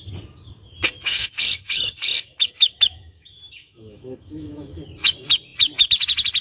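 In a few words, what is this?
bulbul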